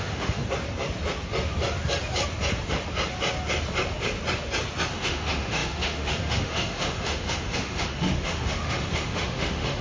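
Puffin Billy narrow-gauge steam locomotive working past, its exhaust chuffing at about five beats a second over the low rumble of the train.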